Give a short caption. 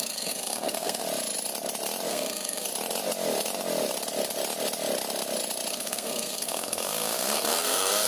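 Chainsaw ripping a bangkirai hardwood log lengthwise along the grain, the engine running under load.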